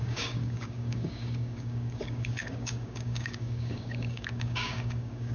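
Small clicks and light scraping of a cutting-wheel mandrel being pushed into and tightened in a Dremel collet nut on a 3D-printed turbine rotary tool, over a steady low hum.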